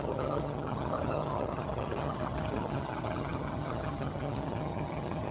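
Distant road traffic: a steady hum of vehicles with no single event standing out.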